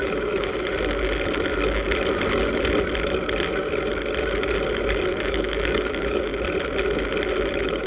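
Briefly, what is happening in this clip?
Steady road-traffic noise from cars and motorbikes on a busy road, with wind rumbling on the microphone of a camera mounted on a moving bicycle.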